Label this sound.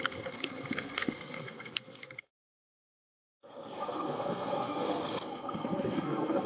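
scuba bubbles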